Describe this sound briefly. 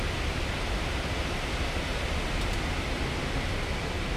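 Steady rushing noise inside a Boeing 777-200 cockpit in flight on approach: airflow around the flight deck and engine noise blended into an even, deep hiss with no distinct tones.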